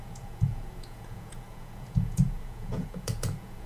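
Scattered clicks of a computer keyboard and mouse, a handful of separate keystrokes spread over a few seconds, with a few soft low thumps among them.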